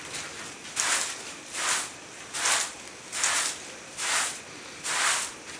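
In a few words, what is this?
broom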